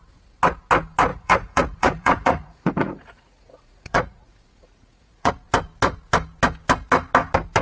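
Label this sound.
wood chopping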